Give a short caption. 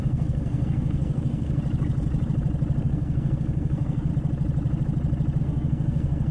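A boat engine running steadily at low speed, a low, even hum.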